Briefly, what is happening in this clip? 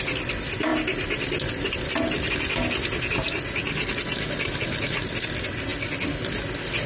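Kitchen tap running into a stainless steel sink while the singed skin of a squirrel carcass is scraped clean with a knife under the stream: steady water with a rapid, scratchy scraping and a few light knocks.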